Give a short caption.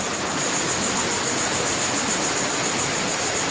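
Steady rush of a small forest stream.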